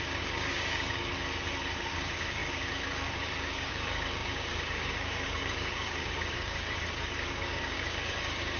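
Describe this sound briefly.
Band sawmill running, its blade cutting lengthwise through a large teak log: a steady machine noise of motor and blade.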